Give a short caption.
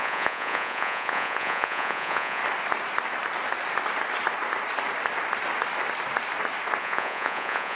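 Round of applause from a group of people, many hands clapping.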